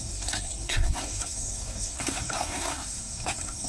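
Shallow water sloshing and splashing as a caught carp is handled and put into a plastic bucket standing in the water, with one heavy thump about a second in and a lighter knock about three and a half seconds in.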